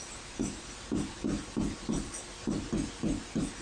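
Pen strokes on an interactive smartboard screen as words are handwritten: about ten faint, short, irregular scratches and taps.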